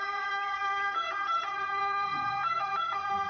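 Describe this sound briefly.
Italian ambulance siren sounding continuously.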